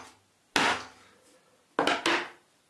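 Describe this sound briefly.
Hammer blows on a flattened panel pin used as a punch, driving a hole through a thin 0.3 mm brass sheet: about five sharp, irregularly spaced strikes.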